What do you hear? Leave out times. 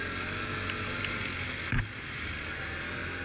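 Quad bike engine running over a rough forest track, its pitch rising and falling with the throttle.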